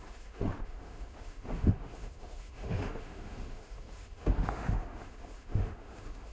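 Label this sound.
chalk powder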